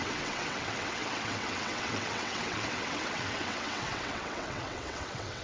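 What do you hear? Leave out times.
Shallow stream running over stones.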